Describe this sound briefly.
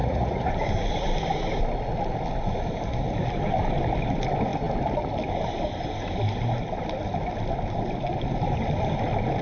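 Muffled underwater rushing and gurgling picked up through a camera housing on a scuba dive.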